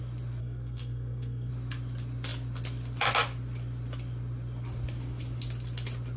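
Plastic battery packaging being cut and pulled open with scissors: scattered crinkles and clicks, over a steady low hum.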